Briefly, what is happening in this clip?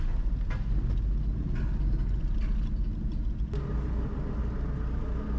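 Car engine running under a steady low rumble.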